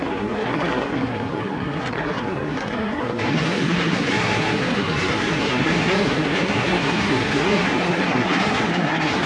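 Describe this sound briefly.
Dense, continuous battle din of anti-aircraft gunfire, explosions and aircraft engines during an air attack on a carrier, with sustained pitched tones coming and going over it.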